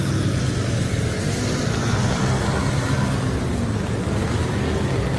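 Wet city street ambience: traffic on rain-soaked roads gives a steady low rumble with hiss, and wind is rumbling on the microphone.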